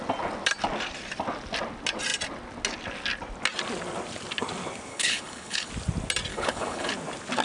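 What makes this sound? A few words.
cooking utensils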